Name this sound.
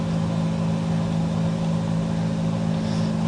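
machine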